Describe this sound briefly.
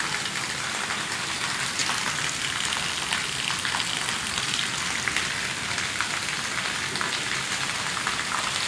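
Heavy downpour: a steady hiss of rain on a paved courtyard, with water pouring off a roof edge and splashing onto the tiles.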